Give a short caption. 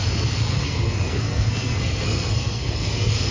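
Double-stack container train cars rolling past: a steady low rumble of wheels on rail.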